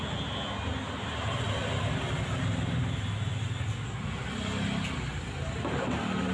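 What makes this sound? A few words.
vehicle engine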